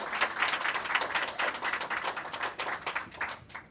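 Audience applauding at the end of a talk. The clapping thins out and stops just before the end.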